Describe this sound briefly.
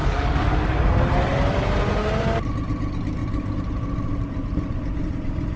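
Classic car engines on the move.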